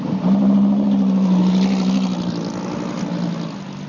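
SRT Viper GTS-R race car's V10 engine running at low, steady revs as the car rolls by. The steady drone is loudest about half a second in, then fades as the car pulls away.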